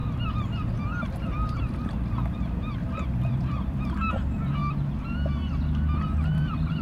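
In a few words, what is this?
geese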